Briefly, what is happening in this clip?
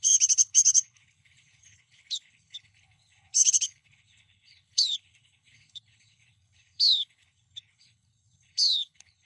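Caged white-eye calling.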